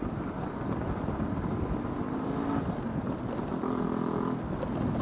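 Steady wind buffeting and road rumble from riding an electric scooter along a concrete road, with a faint pitched hum coming and going about one and a half and three and a half seconds in.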